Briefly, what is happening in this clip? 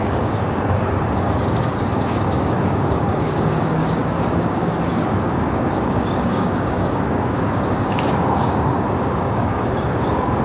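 Steady low rumble of distant traffic.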